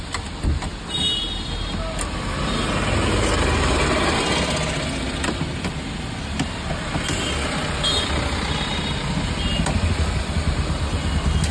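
Sharp clicks and scraping as a screwdriver works out the screws and plastic trim around a car's factory stereo in the dashboard, over a low steady rumble.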